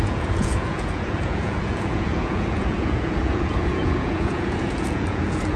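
Steady outdoor background noise, a low rumble with an even hiss above it, with no distinct events.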